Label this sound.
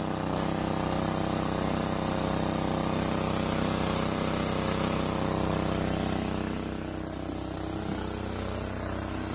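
water pump engine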